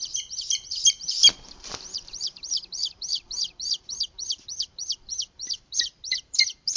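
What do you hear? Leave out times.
Booted eagles at the nest.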